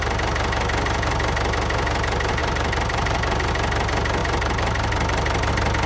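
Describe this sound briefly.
Small electric gear motor of a home-made model tractor running steadily, a constant mechanical whine and rattle.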